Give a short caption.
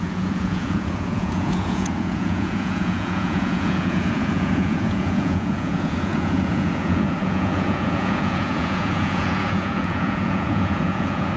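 Claas Lexion 760 TT combine harvester with a nine-row Geringhoff corn header running steadily while harvesting maize, its drone growing louder as it draws closer.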